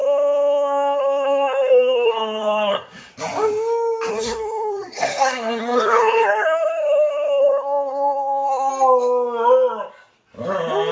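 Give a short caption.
Golden retriever howling with a man howling along.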